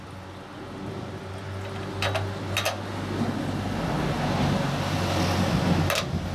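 A motor vehicle's engine hum and road noise swelling over several seconds, loudest near the end, with three sharp clicks: two close together, then one later.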